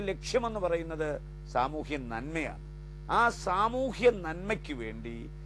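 A man speaking Malayalam in bursts over a steady low hum that carries on unchanged through his pauses.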